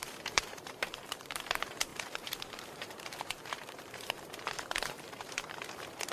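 Wood fire crackling in an open fireplace: irregular sharp snaps and pops over a soft hiss.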